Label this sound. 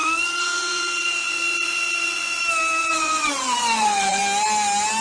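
die grinder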